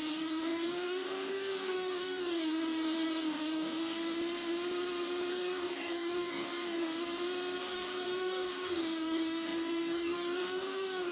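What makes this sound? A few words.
pipe beveling machine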